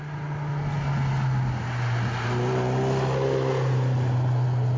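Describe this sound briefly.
A rally car's engine running hard, its revs rising in sweeps.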